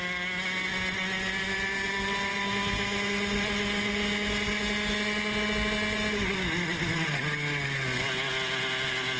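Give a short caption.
Club 100 TKM 115cc two-stroke kart engine at racing revs.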